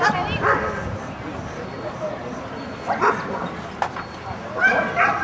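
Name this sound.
dog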